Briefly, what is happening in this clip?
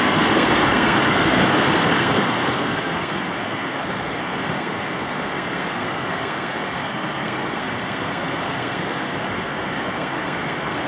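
Mountain torrent rushing over boulders.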